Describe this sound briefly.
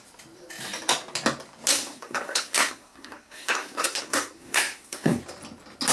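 Irregular clicks and knocks of an AN/PRC-6 handheld military radio's case being closed up, with its halves pressed together and its side clasps snapped shut.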